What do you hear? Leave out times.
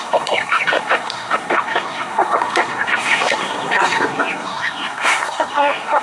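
A flock of hens clucking in many short calls as they forage at close range.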